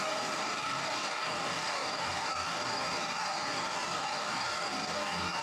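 IKAWA Home hot-air coffee roaster's fan running hard, blowing air through the roast chamber to cool the freshly roasted beans: a steady rushing with a faint high whine.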